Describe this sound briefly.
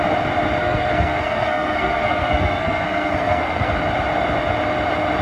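Running sound of a JR East E231 series electric train at a steady speed: continuous wheel-and-rail noise with steady whining tones from its Hitachi two-level IGBT VVVF inverter and traction motors, holding pitch throughout.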